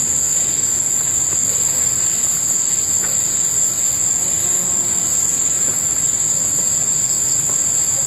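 Steady, high-pitched insect chorus, crickets shrilling without a break.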